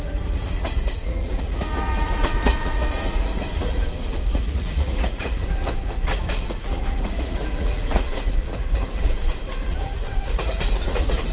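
Passenger train running, heard from an open coach doorway: wheels clattering over rail joints above a heavy rumble and wind on the microphone. About one and a half seconds in, a train horn sounds for over a second.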